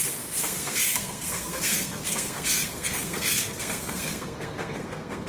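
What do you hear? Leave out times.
Narrow-gauge Puffing Billy steam locomotive working a passenger train across a timber trestle.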